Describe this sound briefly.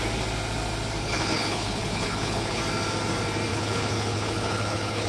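JCB VMT860 tandem road roller's diesel engine running steadily with a constant low hum as the roller drives its steel drums over loose crushed-stone base.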